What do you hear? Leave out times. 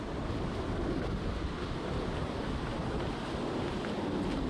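Ocean surf breaking and washing over a rocky shore, with wind rumbling on the microphone.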